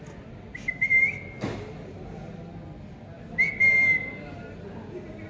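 Two short, high, steady whistle-like squeaks, about three seconds apart, each lasting around half a second, with a sharp click between them.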